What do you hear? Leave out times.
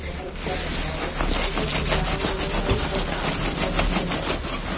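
A cloth rubbing back and forth over the flat metal face of an amplifier heatsink, wiping off a black smear.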